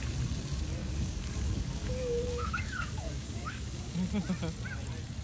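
Splash pad ambience: a steady low rumbling noise with water running, and a few short, distant children's voices and calls.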